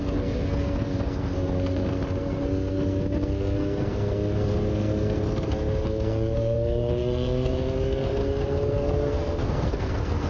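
Rusi Sigma 250cc motorcycle engine and exhaust under way, heard from the rider's seat over wind buffeting on the microphone. The engine note holds steady, then climbs steadily in pitch as the bike accelerates, and breaks off just before the end as the throttle is eased or a gear changes.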